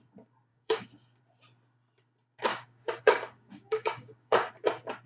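Hard plastic clicks and knocks from handling and fitting the parts of a Nerf Hail-Fire blaster: a few sparse clicks at first, then a quick run of loud clicks and rattles from about two and a half seconds in.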